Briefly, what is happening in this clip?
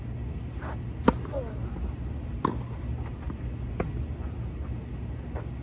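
Tennis rally.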